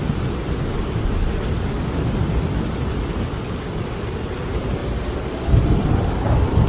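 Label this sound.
thunderstorm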